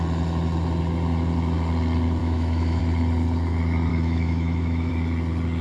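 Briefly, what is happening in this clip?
Kubota DC105X combine harvester with a modified exhaust, its diesel engine running steadily at working throttle while it cuts rice.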